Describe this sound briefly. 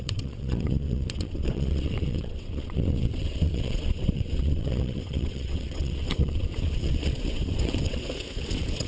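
Mountain bike riding fast down a dirt singletrack: a loud, continuous rumble of wind buffeting the microphone and the bike rattling over the ground, with occasional sharp knocks.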